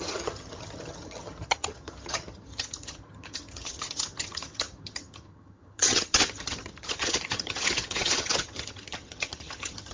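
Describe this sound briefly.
Cardboard parcel being unboxed by hand: packing tape torn off, flaps pulled open, and kraft honeycomb paper and a clear plastic bag crinkling.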